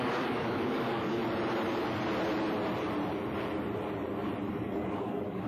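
Jet engines of four US Navy Blue Angels F/A-18 Hornets flying overhead in diamond formation: a loud, steady roar from the twin turbofans of each jet.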